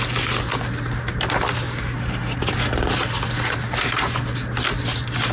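Paper pages and inserted cards of a handmade junk journal being turned and handled: faint, scattered rustles and crinkles, a little louder about three to five seconds in, over a low steady hum.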